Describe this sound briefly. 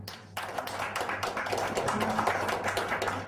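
A small audience applauding: a couple of single claps.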